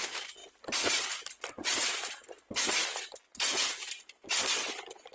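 Steady bouncing on a trampoline: a rustling crunch from the jumping mat with each landing, about once a second.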